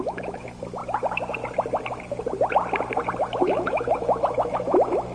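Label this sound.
bubbling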